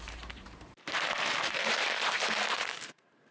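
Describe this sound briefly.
A car tyre rolls slowly over a plastic margarine tub, which crackles and cracks under it over a low rumble.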